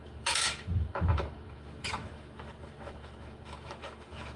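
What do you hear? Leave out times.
Scattered sharp metal clicks and knocks from a screwdriver and parts being handled inside a sheet-metal light fixture housing while a capacitor is unscrewed.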